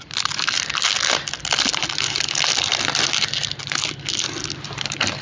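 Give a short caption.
Small clear plastic toy wrapper crinkling and crackling as it is handled and opened.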